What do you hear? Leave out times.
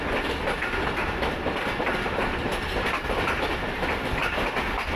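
Passenger train coaches running on the track, heard from aboard: the wheels clatter over rail joints in a steady clickety-clack over a continuous rumble.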